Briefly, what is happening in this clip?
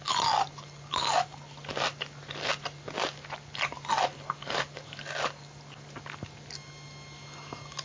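Close-miked chewing with faint clicking.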